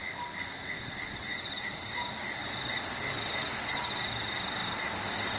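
Night insects chirping steadily: one pulsing about three times a second over a continuous higher trill, with a low traffic rumble that grows slightly toward the end.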